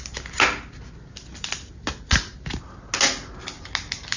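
Trading cards being handled and set down: a handful of light, separate clicks and taps, the sharpest about half a second in and just after two seconds.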